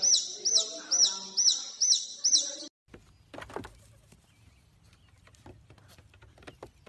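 Domestic chicken chicks peeping, loud high chirps repeated evenly about two and a half times a second, cutting off suddenly about two and a half seconds in. After that come a faint low rumble and a few sharp clicks and knocks.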